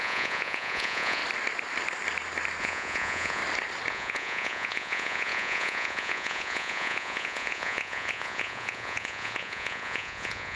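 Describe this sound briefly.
An audience applauding steadily, a dense patter of many hands clapping.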